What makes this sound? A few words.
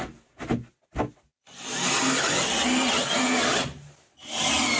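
jigsaw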